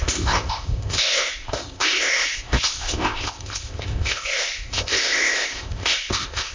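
Large cardboard box being closed and sealed by hand: the flaps scrape and rustle as they are pressed down, and packing tape is handled, in loud, scratchy, irregular bursts.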